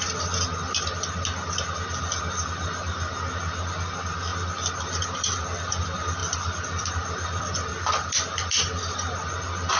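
Sharp plastic clicks as white switch and socket modules are handled and pressed into a plastic switchboard plate: a few scattered clicks, then a louder knock and rattle near the end, over a steady low hum.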